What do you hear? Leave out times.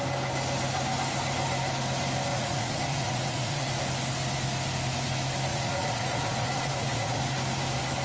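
Timesavers wide belt grinder being started from its control panel.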